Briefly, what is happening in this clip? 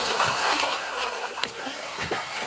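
Sea water splashing and rushing along the side of a moving boat.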